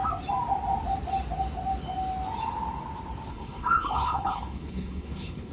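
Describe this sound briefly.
Zebra dove (perkutut) singing.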